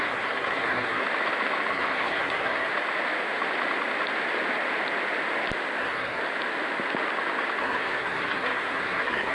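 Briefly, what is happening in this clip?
Flooded whitewater rapids rushing: a steady, even water noise with no let-up. One sharp click is heard late on.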